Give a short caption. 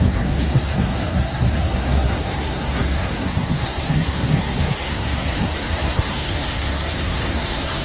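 Steady rushing noise of city road traffic.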